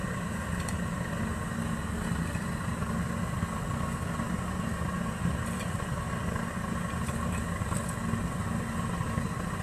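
Steady low roar of a gas stove burner running on high flame, with a few faint clinks.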